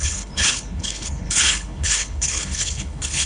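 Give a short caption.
A table knife spreading butter over a slice of bread, making a dry, rasping scrape with each stroke.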